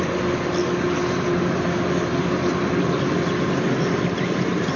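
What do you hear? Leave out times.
Kubota DC-93 combine harvester's diesel engine and threshing drum running steadily while it cuts and threshes rice: a loud, even drone with a constant hum.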